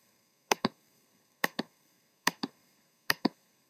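Computer mouse button clicked four times at a steady pace, about one click a second, each a quick double tick of press and release. Each click places an anchor point with Illustrator's Pen tool.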